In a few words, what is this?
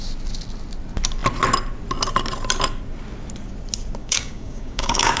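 nail tools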